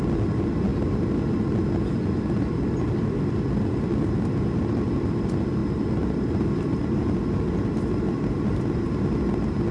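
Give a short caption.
Airbus A220-300's Pratt & Whitney PW1500G geared turbofans heard from the cabin, spooling up to takeoff thrust.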